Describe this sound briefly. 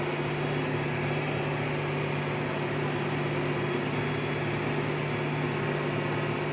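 John Deere 8335 tractor's diesel engine running at a steady pace on the move, heard from inside the cab as an even, unchanging hum.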